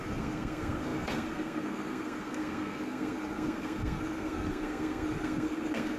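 Steady mechanical hum with a level tone, broken twice by a sharp click, about half a second in and again near the end, as a plastic spoon knocks against a ceramic salt jar.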